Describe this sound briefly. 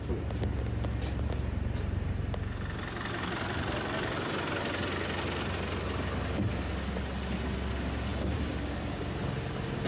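An engine idling steadily with a low hum, heard from inside a bus.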